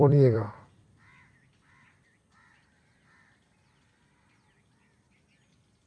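A man's voice ends within the first second, then faint bird calls: a few short calls between about one and three and a half seconds in, followed by thin high chirps.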